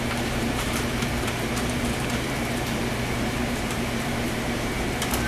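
A steady low electrical or mechanical hum, with faint light clicks scattered through it.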